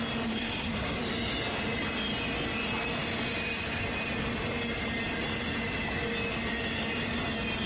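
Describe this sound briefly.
Freight train of autorack cars rolling steadily past, steel wheels running on the rail with a loud, even rumble and a faint high-pitched wheel squeal.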